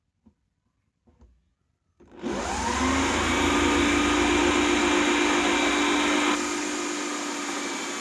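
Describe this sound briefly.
A few faint knocks.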